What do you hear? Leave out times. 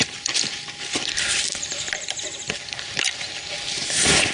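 Wolf puppy moving through dry grass and weeds: irregular rustling and crackling of stalks.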